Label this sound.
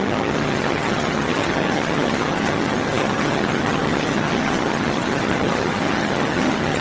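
ambient noise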